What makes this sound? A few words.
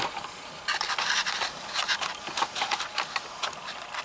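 differential gears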